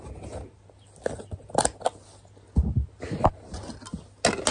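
Plastic Lego baseplates and bricks being handled and set down: scattered sharp clicks and taps, with a low knock about three seconds in.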